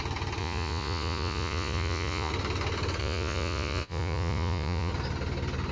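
Mahindra tractor's diesel engine running steadily at low revs as it pulls a trailer loaded with manure. The sound cuts out for an instant about three and a half seconds in.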